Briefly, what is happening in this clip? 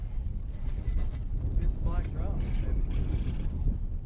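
Fishing reel's drag running as a heavy hooked fish strips line, over a steady low rumble.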